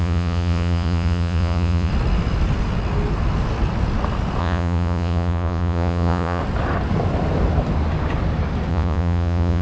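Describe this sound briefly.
Wind rushing over an action camera's microphone and bike tyres rolling on tarmac during a fast downhill ride.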